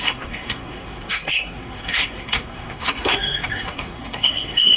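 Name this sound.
wrench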